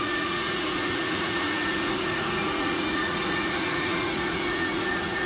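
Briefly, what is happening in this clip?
A CNC router's 6 kW HSD spindle running at speed while the head cuts across a sheet on the vacuum table. It gives a loud, steady whine of several held tones over an even rushing noise.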